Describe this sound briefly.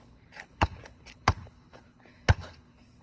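A basketball bouncing on an asphalt street during a pickup game: irregular sharp thuds from dribbles and bounces throughout, with voices now and then.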